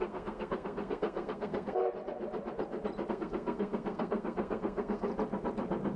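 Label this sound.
steam locomotive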